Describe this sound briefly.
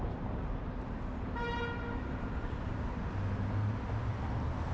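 Midtown street traffic noise.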